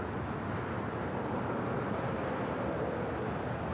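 Steady rushing noise of jet aircraft engines running at the airfield, with a faint whine that drifts a little in pitch partway through.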